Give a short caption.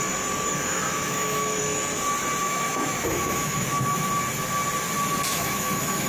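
Flying spinner ball toy's small electric fan whining steadily as the ball spins and flies.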